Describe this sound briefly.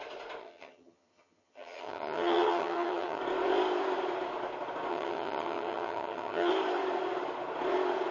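Suzuki RG125F's single-cylinder two-stroke engine starting for the first time after a rebuild.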